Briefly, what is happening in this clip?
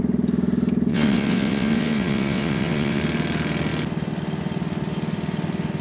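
An engine running steadily with a low, even hum.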